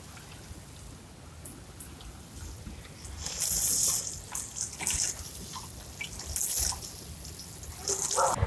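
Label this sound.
watering can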